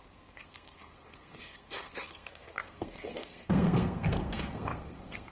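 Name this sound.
aluminium foil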